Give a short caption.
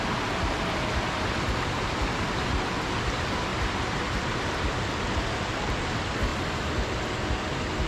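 A fast river rushing over rocks in rapids below a waterfall, a steady, even rush of water.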